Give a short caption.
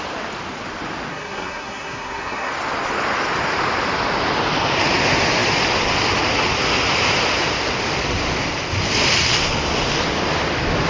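Ocean waves breaking and washing over a rocky shore, with wind buffeting the microphone.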